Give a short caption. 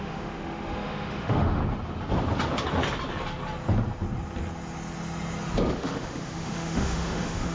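Dustcart's rear bin lift tipping a plastic wheelie bin, with the truck's engine running and the hydraulics working throughout. There are several sharp knocks and clanks as the bin hits the lift and the hopper, and some high falling hisses.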